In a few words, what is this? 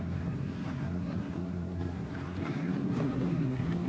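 ship engine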